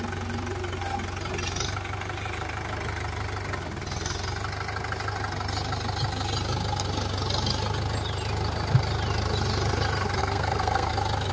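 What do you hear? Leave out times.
Mahindra Yuvo tractor's diesel engine running steadily with a low drone.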